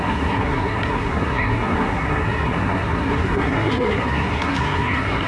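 Steady outdoor background noise with faint bird calls now and then.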